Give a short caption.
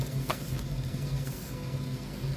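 Steady low mechanical hum, like a motor or appliance running in the background, with a few faint clicks from handling.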